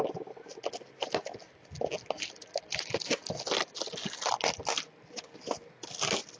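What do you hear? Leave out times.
A Bowman's Best baseball card box being opened, its contents in a plastic wrapper crinkling and tearing as they are unwrapped, in a string of short, irregular crackles.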